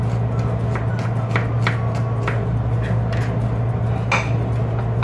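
Kitchen knife knocking on a plastic cutting board while garlic is minced: a few sharp, separate taps, the loudest about three-quarters of the way through, over a steady low hum.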